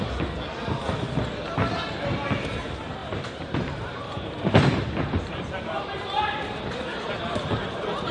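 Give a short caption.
Thuds of boxing gloves landing and feet moving on the ring canvas.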